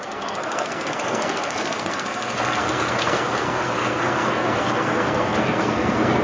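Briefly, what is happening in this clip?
Steady wind and sea noise on a boat's open deck, with the low steady hum of the boat's engine beneath.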